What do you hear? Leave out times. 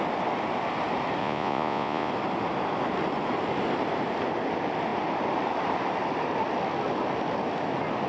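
Ocean surf breaking and washing up the beach: a steady rushing noise of waves.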